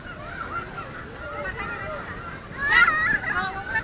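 Many children's voices squealing and shouting at once, high overlapping calls with a louder burst of shrieks about three seconds in.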